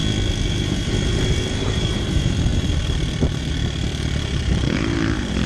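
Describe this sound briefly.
Honda four-stroke dirt bike engine, heard from the rider's own bike, revving up and easing off again and again.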